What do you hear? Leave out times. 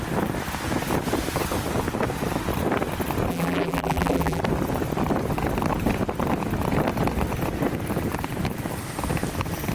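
Wind buffeting the microphone of a camera riding on a moving bicycle: a steady, loud, rough rumble.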